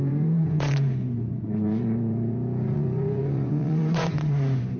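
Subaru Impreza STI's turbocharged flat-four engine accelerating hard through the gears on its new exhaust. The engine pitch climbs and drops twice, with a short burst of noise at each gear change, about a second in and again near the end.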